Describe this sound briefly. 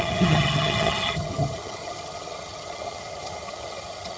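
Scuba diver breathing through a regulator, heard underwater: four bursts of exhaled bubbles gurgling, each ending in a short hiss.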